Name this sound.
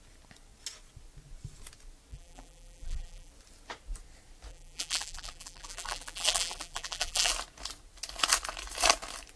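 foil wrapper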